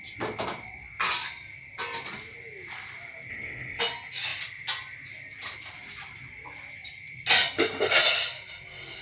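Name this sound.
ladle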